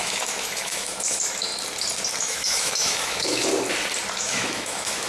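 A freshly dropped aval vada (flattened-rice and roasted-gram patty) sizzling and bubbling in hot oil in a stainless-steel kadai, a steady hiss with scattered crackles.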